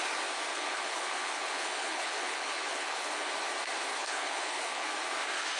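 Steady background hiss of room noise, with a faint click about three and a half seconds in.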